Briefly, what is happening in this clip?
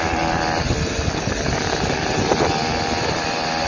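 Peugeot 103 moped's freshly rebuilt 50 cc two-stroke single-cylinder engine riding away.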